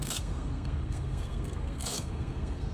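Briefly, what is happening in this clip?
A few short, sharp scrapes from surfboards and their board bag being handled.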